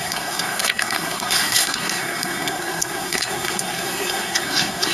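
Rustling of shredded paper-towel and wood-shaving bedding as a mother rat shifts over her newborn pups, with scattered sharp clicks, the loudest about a second in.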